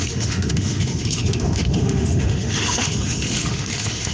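Sea water lapping and trickling around a small outrigger boat, over a low steady rumble, with one light knock about three seconds in.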